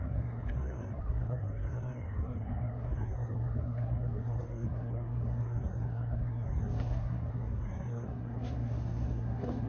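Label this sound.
ambience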